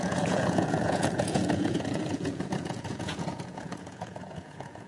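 Miniature live-steam locomotive running on a garden railway with a fast run of exhaust beats. It grows gradually quieter as it moves away.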